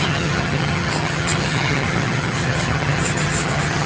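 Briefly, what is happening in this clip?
Wooden graphite pencil scratching on drawing paper in many short, irregular sketching strokes, over a steady low hum.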